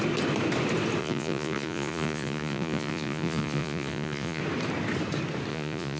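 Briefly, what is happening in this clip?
A 7¼ inch gauge miniature railway train rolling past and away, its wheels clicking over the rail joints as the sound fades steadily.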